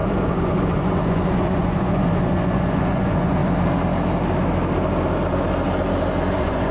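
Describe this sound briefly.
1979 Bantam 366C excavator's diesel engine running at raised throttle.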